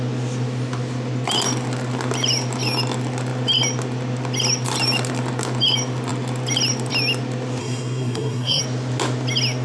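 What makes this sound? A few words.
kitten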